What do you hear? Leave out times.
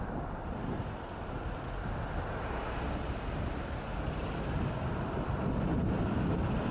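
Strong headwind rumbling on the microphone of a camera on a moving bicycle, mixed with city traffic noise.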